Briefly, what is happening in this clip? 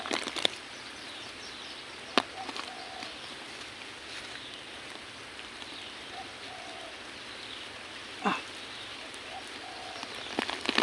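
Hands digging and scraping at soil and roots in an eel hole, giving a few scattered rustles and short sharp knocks over a quiet outdoor background. A few faint short chirps sound in the background.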